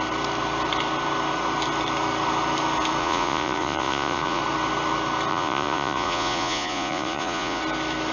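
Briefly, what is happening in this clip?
Professional cotton candy machine running, its motor spinning the heated sugar head with a steady, even whir and hum as sugar is spun into floss.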